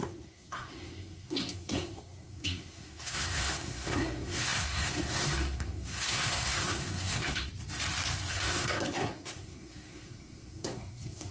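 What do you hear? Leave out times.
Seasoned potato fries being tossed by hand in a black pan.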